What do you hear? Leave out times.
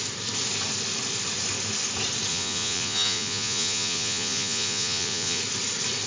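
Food frying in a pan with a steady sizzle, broken by four sharp clinks of a utensil on the pan.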